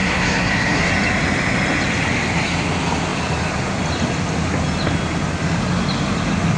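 Diesel locomotives of a freight train running as the train moves away, a steady low engine rumble that grows louder near the end.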